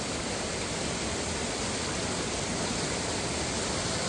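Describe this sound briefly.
Whitewater rapids of the Ocoee River: a steady, even rush of churning water.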